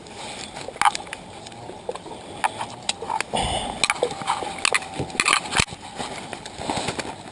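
Handling noises on a plastic fishing kayak: a bass held in a lip-grip tool and laid on a plastic measuring board, giving a scatter of short sharp clicks and knocks, several close together a little past the middle.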